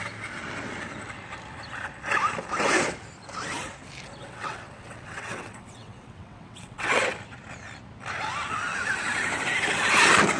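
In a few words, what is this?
RC truck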